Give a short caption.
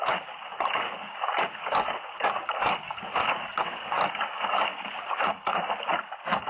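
River water slapping and splashing against the front of a stand-up paddleboard, heard right at the waterline: a dense, irregular run of sharp splashes over a steady rush of moving water.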